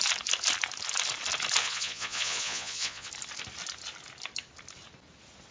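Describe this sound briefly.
Thin clear plastic bag crinkling in repeated bursts as hands open it and pull a towel out.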